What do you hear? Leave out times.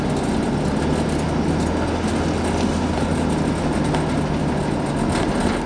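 Car engine and tyre noise heard from inside the cabin while driving. A low engine hum steps up and down in pitch with speed.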